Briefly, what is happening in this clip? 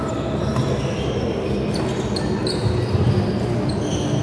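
Badminton being played on a wooden indoor court: sharp cracks of rackets hitting the shuttlecock and short squeaks of shoes on the floor, over indistinct voices echoing in a large hall.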